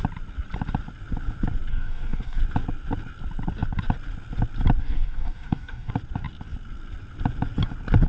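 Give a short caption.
Mountain bike ridden fast down a dirt trail: a continuous rumble of tyres on dirt with dense, irregular rattling and clatter of the bike over bumps.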